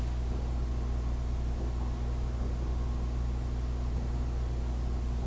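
Steady low background hum made of several even tones, with a faint hiss over it, holding unchanged throughout.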